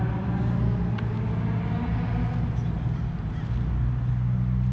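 A car engine running at a steady idle: a low, even rumble.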